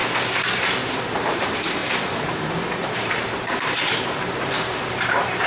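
Sheets of paper being handled and flipped, with scattered light taps and clicks; the loudest rustle and clicks come about three and a half seconds in.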